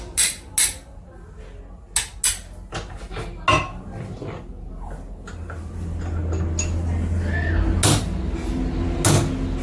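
Hammer blows on steel parts held in a bench vise: sharp metallic clinks, three in quick succession at the start, a few more spaced taps, and two harder strikes near the end.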